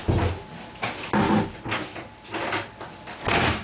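Several knocks and thumps, then a door slammed shut about three and a half seconds in, the loudest sound here.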